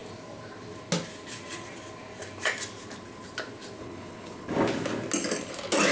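A few sharp knocks as a yogurt pot is tapped and emptied over a glass bowl. About five and a half seconds in, an electric hand mixer switches on and runs loudly with a steady hum, its beaters whisking cake batter.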